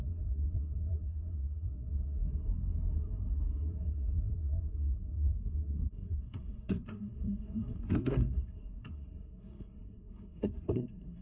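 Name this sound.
car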